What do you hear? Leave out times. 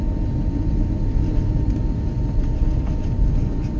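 Cabin noise of an Airbus A321neo taxiing, its Pratt & Whitney PW1100G geared-turbofan engines at idle.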